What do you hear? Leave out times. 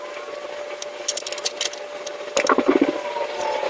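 Small clicks and light scraping as fan wires and small plastic parts are handled at a 3D printer's hotend.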